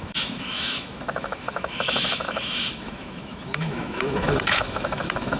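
Birds chattering in rapid clicking trills, several short runs in a row, with a few sharp separate clicks in the second half.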